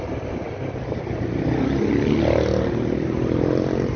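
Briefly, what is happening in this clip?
Motorcycle engine running steadily while riding, with road and wind noise.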